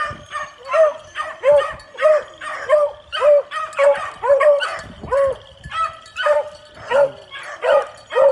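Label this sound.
dog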